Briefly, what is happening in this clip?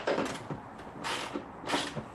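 Aftermarket locking hood latch on a Jeep Wrangler hood being worked by hand.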